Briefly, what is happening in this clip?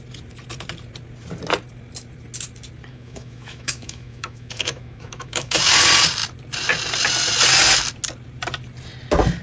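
DeWalt cordless drill driving the bolts that hold a CNC stepper motor to its mount, running in three short bursts. Clicks and knocks of parts and tools come between the bursts, one sharp knock the loudest.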